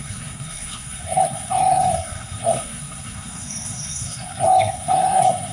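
Dove cooing: two phrases of a few low, rounded coo notes each, about three seconds apart.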